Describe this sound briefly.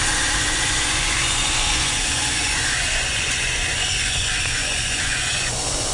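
Angle grinder's abrasive disc running against a 1070 steel sword blade, grinding off forge scale with a steady hiss and a thin whine.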